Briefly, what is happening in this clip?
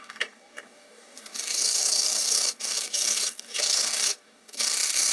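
A small wooden piece rubbed by hand on sandpaper.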